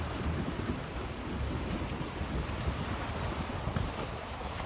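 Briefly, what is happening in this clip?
Ford F-150 pickup on Nitto Ridge Grappler all-terrain tyres driving through a flooded road, the tyres churning and throwing up water in a steady hissing splash. Wind buffets the microphone as a low rumble underneath.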